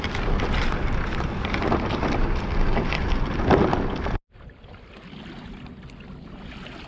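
Wind blowing across the microphone, loud and gusty with a few clicks, then cut off suddenly about halfway through. After the cut comes a quieter, steady wind with water around a kayak on open water.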